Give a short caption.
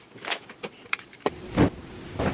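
Household handling noises while tidying a room: a run of separate clicks and knocks as things are picked up and set down.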